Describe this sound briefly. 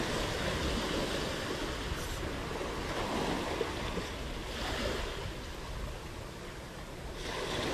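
Small sea waves breaking and washing up a sand beach.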